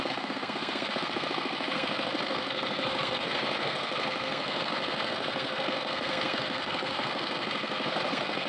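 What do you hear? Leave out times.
R180 single-cylinder diesel engine (8 hp) running at a fast, steady speed with an even rapid knock. It will not drop to idle: the idle speed is too high, which the mechanic sets out to cure by adjusting the flyweight governor ('kupu-kupu').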